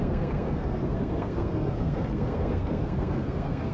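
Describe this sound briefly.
Steady wind rush over a helmet-mounted action camera's microphone, with a Harley-Davidson Sportster 883's air-cooled V-twin engine running underneath at a steady cruise.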